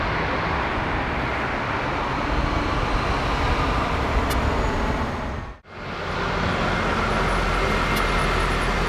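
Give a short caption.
Airliner jet engines running, a steady rush of noise with a faint turbine whine.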